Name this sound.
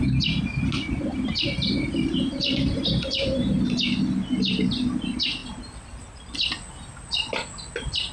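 bird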